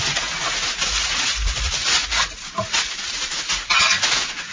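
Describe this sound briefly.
Handling noise from assembling a bandsaw stand: rustling and short clinks as small screws, bolts and sheet-steel parts are sorted and moved about, in stretches broken by brief pauses.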